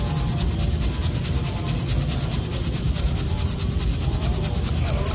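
Thick poha (flattened rice) being shaken in a small wire-mesh strainer over a steel plate, sifting out the fine broken bits: a steady dry rustle of flakes rubbing on the mesh. Near the end it turns into sharper regular ticks, about four a second.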